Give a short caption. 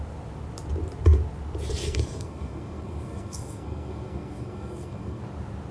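Soft handling noises as a tortoiseshell cat climbs onto a seated person's lap and is stroked.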